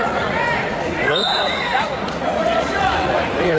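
Overlapping shouting voices of spectators and coaches in a gymnasium during a wrestling bout, with a short high steady tone about halfway through.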